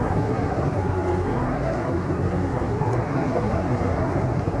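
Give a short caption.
Steady low rumble of distant city traffic and machinery, with a faint even hum underneath.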